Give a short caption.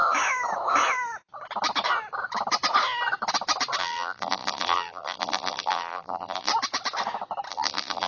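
White-breasted waterhen calling loudly. It starts with a string of falling croaking notes.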